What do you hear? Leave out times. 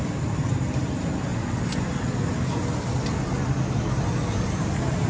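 Steady street traffic noise, with a motorcycle rickshaw running close by.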